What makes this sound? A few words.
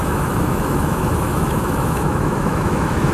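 river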